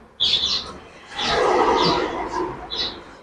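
Small birds chirping in short, repeated high calls, with a louder rushing hiss lasting about a second and a half in the middle.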